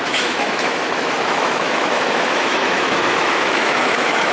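PCC streetcar rolling along street rails, getting louder as it approaches, with two short clicks from the wheels about half a second in.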